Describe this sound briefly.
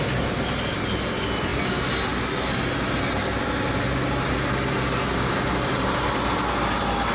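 Heavy farm machinery running steadily: a Fendt 1000 Vario tractor's big diesel and a potato cleanloader working together.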